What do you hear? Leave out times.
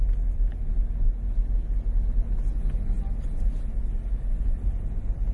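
Citroën BX 14 RE's Douvrin 'suitcase' four-cylinder engine and road noise heard from inside the cabin while driving, a steady low rumble.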